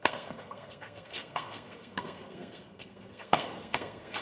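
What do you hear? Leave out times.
Badminton rally: sharp racket strikes on a shuttlecock.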